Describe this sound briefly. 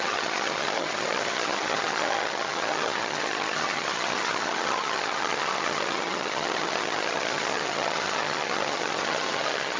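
Swimmers splashing through a freestyle race: a steady rushing wash of water with echoing voices mixed in, in a reverberant indoor pool hall.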